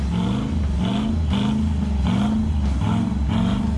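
A 4x4's engine revving in repeated surges, the pitch rising and falling every half second or so as the throttle is worked.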